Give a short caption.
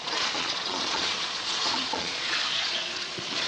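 A slotted spatula stirs and scrapes chicken, peas and chopped tomatoes around a metal pan while the food sizzles in ghee during the bhuna (sauté) stage, cooked without water.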